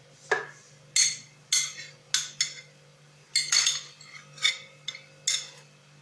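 A metal spoon clinking against a plate as it scrapes minced parsley off into a food processor bowl: about a dozen sharp, irregular clinks, beginning about half a second in.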